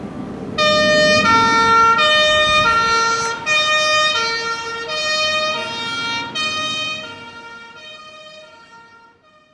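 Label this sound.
siren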